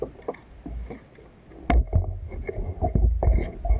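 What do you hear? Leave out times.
Water sloshing and splashing.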